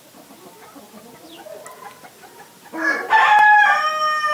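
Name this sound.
rooster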